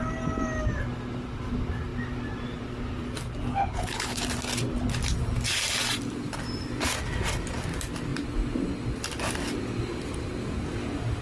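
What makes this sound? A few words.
paper wrapper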